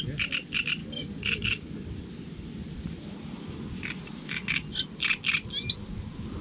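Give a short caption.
Frogs croaking in two runs of short, rapid calls.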